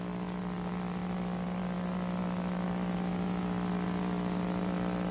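Steady electrical hum on one unchanging low pitch, with a faint hiss above it.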